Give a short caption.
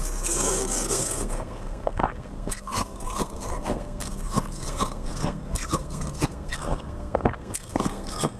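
Metal spoon scraping and digging into thick freezer frost: a dense run of crunches and crackles, with three longer scrapes.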